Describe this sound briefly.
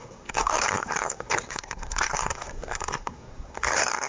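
Plastic beef jerky bag crinkling and crackling as it is handled and pulled open, in two spells of rustling.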